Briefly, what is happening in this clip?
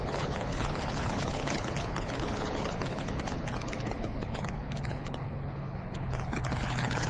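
Car engine and road noise heard from inside the cabin, loud and distorted on an over-sensitive microphone.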